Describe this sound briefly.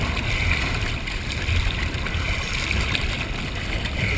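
Sea water sloshing and splashing around divers swimming at the surface.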